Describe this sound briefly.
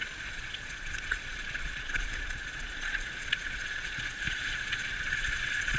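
A mountain bike ridden over a dirt and leaf-covered forest trail, heard from a handlebar camera: steady rumble of the tyres and frame with wind on the microphone, a continuous high-pitched whine, and a few sharp clicks as the bike jolts over bumps.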